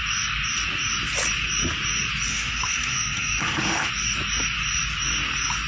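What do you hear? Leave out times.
A steady chorus of insects in the grass.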